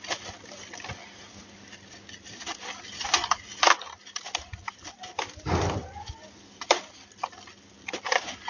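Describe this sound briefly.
Hands squeezing and crumbling damp, gritty sand-cement mix in a plastic basin: irregular crunchy crackles and gritty rustling.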